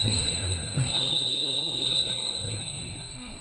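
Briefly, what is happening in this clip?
High squeals of shoes on the hardwood futsal court, with sharp knocks and thuds of the ball being kicked and players moving.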